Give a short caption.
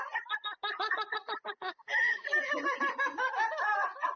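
Women laughing heartily in a laughter-yoga exercise: about four long bouts of rapid ha-ha pulses, broken by short pauses.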